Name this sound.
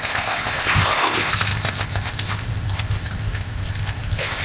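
water splashing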